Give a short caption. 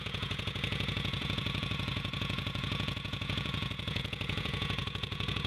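A 2015 Indian Scout's liquid-cooled 1133 cc V-twin running through Indian Stage 1 slip-on mufflers.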